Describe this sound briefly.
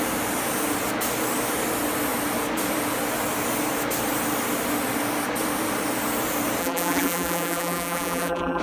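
Compressed-air gravity-feed spray gun hissing in about seven passes, each cut off briefly as the trigger is let go between strokes, spraying sanding sealer onto a cabinet door. A steady hum runs underneath.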